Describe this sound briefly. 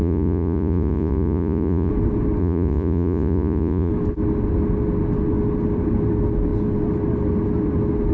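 Cabin noise of a Boeing 737 MAX 8-200 taxiing to its stand, heard inside the cabin: the steady rumble of its CFM LEAP-1B engines at idle.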